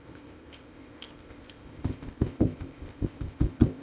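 A wire whisk stirring a thick, crumbly brownie mix in a glass bowl, with faint scraping and, from about halfway through, an irregular run of soft low thumps, about three a second, as the strokes work the mix.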